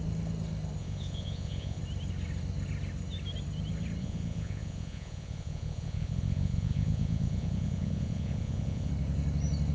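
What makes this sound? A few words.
vehicle engine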